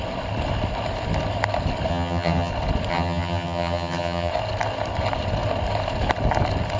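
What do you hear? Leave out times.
Steady wind noise on the microphone and road rumble from a camera moving along a road behind a cyclist, with a constant drone and scattered small clicks.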